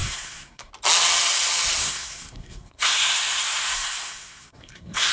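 Cordless electric ratchet with a T25 Torx bit running in short spurts as it backs out the screws of a string trimmer's engine cover. One run ends about half a second in, and three more of about a second and a half each follow, with short pauses between.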